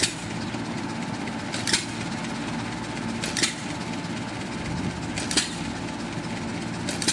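A steady engine-like hum of a running motor, with a short hiss recurring regularly about every second and three quarters.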